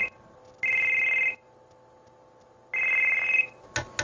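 Telephone ringing: three short bursts of a high, two-tone trilling ring, each under a second, with silence between them. A sharp click comes near the end.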